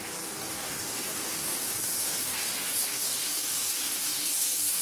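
King scallops searing in hot oil in a frying pan, a steady sizzle with a low, even rush beneath it.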